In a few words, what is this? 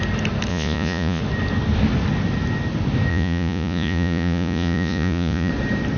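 background noise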